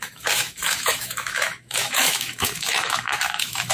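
Foil wrapper of a cream cheese block crinkling and crumpling as it is handled and peeled back, in irregular rustles with a brief pause partway through.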